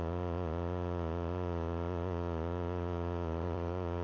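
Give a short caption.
Suzuki GSX-R150's single-cylinder four-stroke engine held at high revs under full throttle, a loud, steady drone at almost constant pitch.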